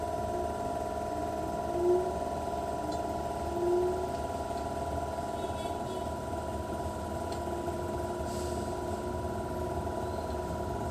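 A steady machine hum made of several fixed tones, with two short squeaks about one and a half and three and a half seconds in.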